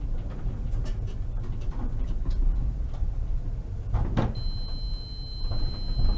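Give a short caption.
Konstal 105Na tram rumbling, with scattered clicks and knocks.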